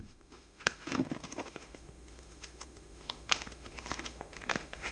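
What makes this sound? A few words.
plastic bag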